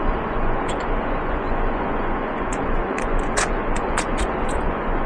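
Scattered light clicks and ticks of small survival-kit items being handled and unwrapped by hand, over a steady low hum.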